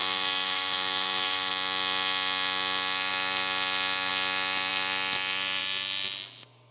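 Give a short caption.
AC TIG welding arc on aluminum.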